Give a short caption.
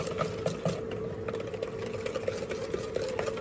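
Stirring in a plastic mixing bowl: rapid, irregular clicks and scrapes of a utensil against the plastic, over a steady hum.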